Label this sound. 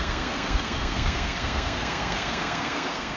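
stream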